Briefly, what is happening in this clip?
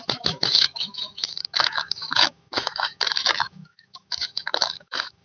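Lollipop wrapper being unwrapped by hand.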